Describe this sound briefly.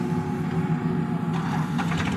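Diesel engines of a JCB 3DX backhoe loader and a farm tractor running steadily together.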